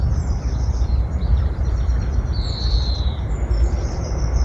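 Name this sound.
bird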